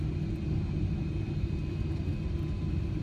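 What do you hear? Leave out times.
Steady cabin noise inside a Boeing 777-300ER descending on approach to land: a low rumble of airflow and the GE90 jet engines, with a few faint steady engine tones above it.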